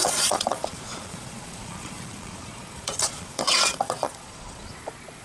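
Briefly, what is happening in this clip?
A metal ladle scraping and clinking against the pan and plate as cooked conch meat masala is scooped out and served, in two bouts.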